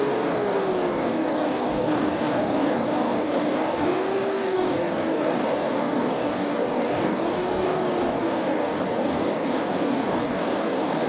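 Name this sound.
truck engine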